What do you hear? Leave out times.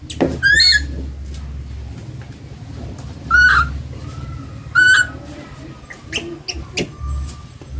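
Baby macaque giving short, high, squeaky calls, about five spread over the stretch.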